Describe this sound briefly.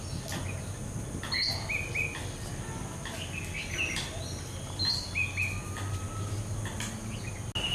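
Assorted wild birds calling: many short, high chirps and whistled notes scattered throughout, over a steady low hum.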